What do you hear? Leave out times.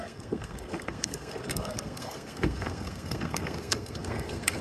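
Small wheels of a pulled folding wagon and a rolling cooler rumbling and clicking steadily along a paved path. Voices of a group talk in the background, and wind hits the microphone.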